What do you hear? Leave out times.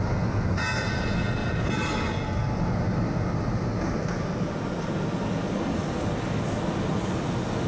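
Electric go-karts running on an indoor track: a steady rumble.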